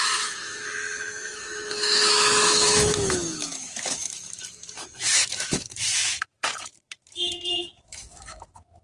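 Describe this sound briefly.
Mini USB desktop vacuum cleaner's small electric motor running with a steady whine and hiss.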